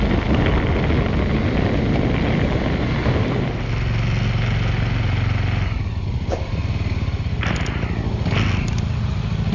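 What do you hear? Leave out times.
Motorcycle riding through town: the engine runs with rushing wind noise on the bike-mounted camera's microphone.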